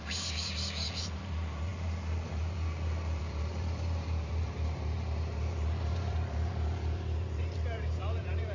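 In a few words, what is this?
vehicle engine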